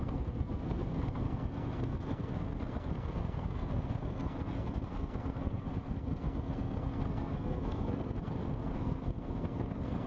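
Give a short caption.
Kawasaki Vulcan 2000's 2-litre V-twin engine running steadily at highway cruising speed, mixed with wind rushing over the chest-mounted microphone.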